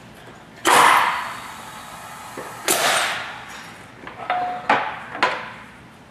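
Tippmann Clicker 700 air-powered die-cutting press cycling on an embossing test: a sharp clack with a rush of air about half a second in as the press comes down, and a second clack and rush of air about two seconds later as it lets go. Lighter clicks and knocks follow as the tray under the press is handled.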